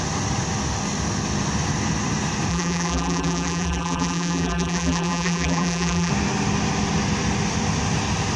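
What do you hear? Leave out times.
Claas Lexion 760 combine harvester at work cutting and threshing grain: its engine and threshing machinery make a steady, unchanging drone with a strong high-pitched hiss.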